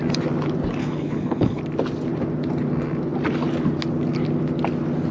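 A boat motor running steadily at an even pitch, with a few light clicks and knocks scattered through it.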